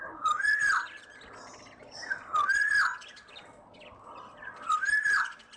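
A bird's squawking call, rising then falling in pitch, repeated three times at even intervals about two seconds apart, each with a raspy edge.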